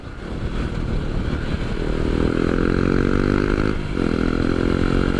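Hero XPulse 200 4V's single-cylinder engine running under way, its note climbing, dropping briefly about three and a half seconds in, then climbing again, over a low rumble of wind and road noise.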